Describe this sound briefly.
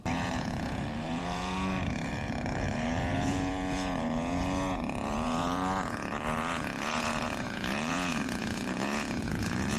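Radio-controlled model airplanes landing.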